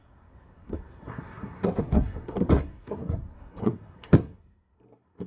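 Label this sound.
bed cover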